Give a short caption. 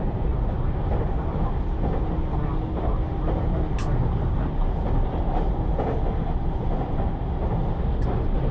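Cabin running noise of a JR East 651 series electric limited express train at speed: a steady low rumble of wheels on rail.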